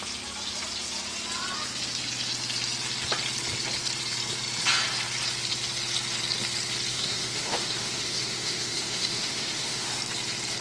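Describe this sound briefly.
Whole pompano shallow-frying in hot oil, sizzling steadily, with a few sharp pops of spitting oil.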